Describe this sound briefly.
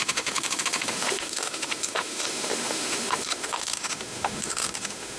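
Irregular light metallic clinks and taps of steel bolts, shims and spacer bars being handled and fitted by hand into a steel toe-roller bracket.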